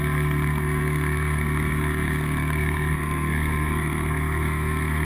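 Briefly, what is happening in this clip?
Yamaha Drag Star 400's V-twin engine running steadily at expressway cruising speed, heard from the bike with road and wind noise.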